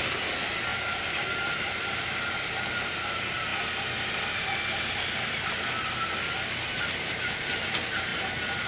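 Battery-powered Trackmaster toy train engines running on plastic track: a steady whir of small electric motors with a thin whine that wavers slightly in pitch.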